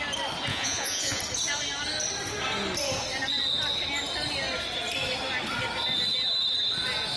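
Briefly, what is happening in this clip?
Game sounds in a large, echoing gym: a basketball bouncing on the hardwood court and players moving, under the steady talk of spectators.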